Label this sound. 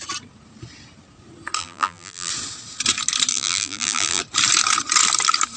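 aluminium foil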